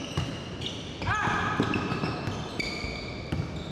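Basketball dribbled on a hardwood gym floor, several sharp bounces, with sneakers squeaking in short high chirps as players cut and move.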